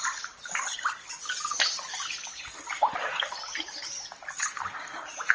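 Pond water splashing and trickling lightly and unevenly, with many small splashes, where a crowd of albino catfish moves at the surface.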